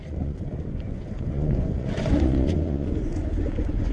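Motorcycle being push-started: it rolls with low road and wind rumble, then about two seconds in the engine catches with a burst and keeps running steadily.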